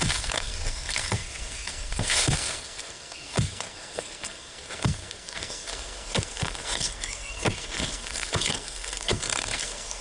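Irregular sharp chopping strikes, a dozen or more at uneven spacing, from a hand tool cutting into soil and bamboo to dig out bamboo shoots. Brief rustles come between the strikes.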